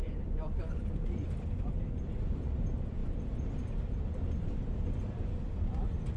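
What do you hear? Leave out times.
Cabin noise aboard a 2013 New Flyer XDE40 diesel-electric hybrid city bus (Cummins ISB6.7 diesel, BAE Systems HybriDrive) under way: a loud, steady low rumble of drivetrain and road noise, with a thin steady whine over it for much of the time.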